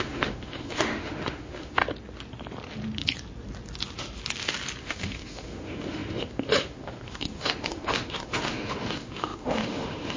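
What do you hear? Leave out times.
Close-miked chewing of a grilled toasted-bread sandwich filled with crispy fried onion bhajiya, with many irregular sharp crunches.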